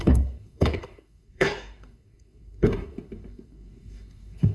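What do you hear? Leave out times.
Panelled wooden door being handled and opened: a run of about six sharp knocks and clinks.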